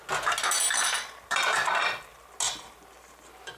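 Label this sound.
ladle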